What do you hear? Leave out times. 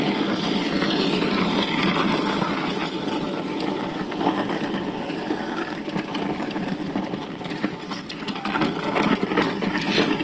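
A vehicle's engine running steadily while moving along the road, with road noise.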